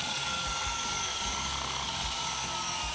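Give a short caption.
Cordless drill running steadily as it bores a pilot hole through asphalt shingles into the wooden rafter below. Its motor whine sags slightly under the load.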